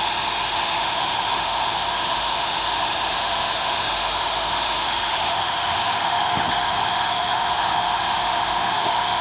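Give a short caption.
Small electric drill's motor running with a steady high whine.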